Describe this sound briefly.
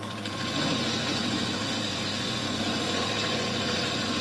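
TAIG micro mill running: its motor and spindle hum steadily.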